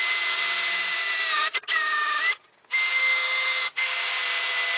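Cordless drill boring into a small steel block: a steady high motor whine that sags in pitch as the bit bites, stopping and restarting three times.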